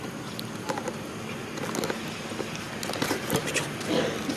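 Scattered light taps, clicks and rustles of macaques pawing at and brushing against a camera set on the ground, coming thicker in the second half.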